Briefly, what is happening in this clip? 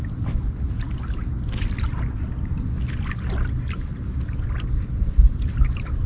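Water trickling and lapping against the hull of a slowly moving kayak, with small scattered splashes over a steady low rumble.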